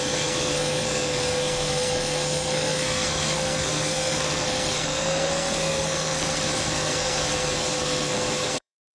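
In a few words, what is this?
angle grinder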